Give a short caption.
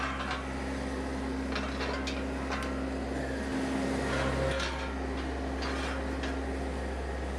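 Galvanised steel cattle hurdles clanking and rattling as they are handled, several separate metal knocks. Under them runs the steady low hum of the skid-steer loader's engine idling.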